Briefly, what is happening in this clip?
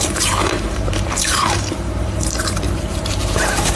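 Close-miked crunching and chewing of shaved ice: a dense run of crisp crunches.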